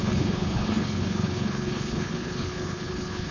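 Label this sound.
water pump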